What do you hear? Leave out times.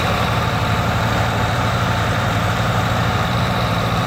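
Diesel tractor engines working hard under load, pulling a loaded trolley that is stuck in mud, in a steady low drone.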